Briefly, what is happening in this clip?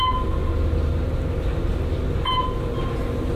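Otis traction elevator heard from inside the car.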